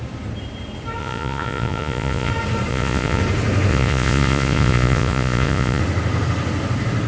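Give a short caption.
A vehicle passing by.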